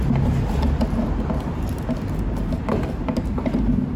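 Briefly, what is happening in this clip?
Hand screwdriver driving small screws into a plastic motor mount: irregular light clicks and ticks as the screws turn and the bit seats.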